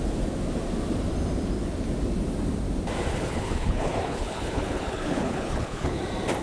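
Loud steady rumble of a London Underground train in the tunnels. About three seconds in it turns brighter and rattlier, with faint metallic wheel squeal near the end, as a train comes in to the platform.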